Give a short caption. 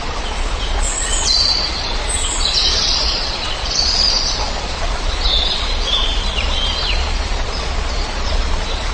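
Small birds chirping on and off in short, high, falling calls over steady background noise with a low rumble.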